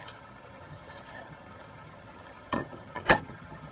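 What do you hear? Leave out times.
Kitchen knife slicing a green onion on a wooden cutting board.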